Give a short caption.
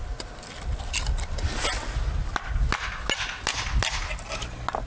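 Split wooden kindling and a large fixed-blade knife being handled on a wooden stump.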